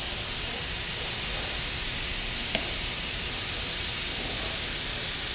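Steady high-pitched hiss with a single faint click about two seconds in.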